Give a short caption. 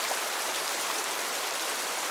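Steady rain: an even hiss with faint, scattered drop ticks, unchanging throughout.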